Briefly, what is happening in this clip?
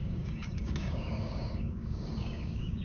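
Outdoor ambience: a steady low rumble of wind on the microphone.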